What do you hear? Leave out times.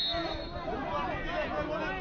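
Referee's whistle.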